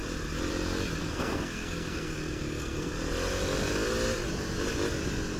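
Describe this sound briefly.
2023 Kawasaki KLX300's single-cylinder four-stroke engine running steadily while riding a dirt trail, its revs climbing and easing with the throttle, with about three clear rises in pitch.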